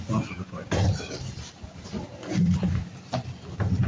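Brief, indistinct low voices in a small room, twice, with a few sharp knocks and clicks of the recording phone being handled.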